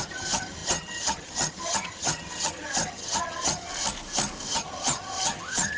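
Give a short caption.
Homemade thermoacoustic hot-air engine metronome running.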